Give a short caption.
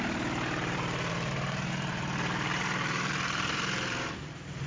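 Engines of WWII military vehicles, a Sherman tank, a half-track and a small tracked carrier, running steadily as they drive slowly past in a column, with a low engine note throughout.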